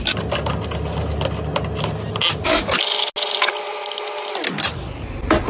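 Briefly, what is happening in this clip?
Hands swapping a dirt bike's air filter: rubbing and scraping of the filter and airbox parts with scattered clicks and knocks, broken by a couple of abrupt cuts.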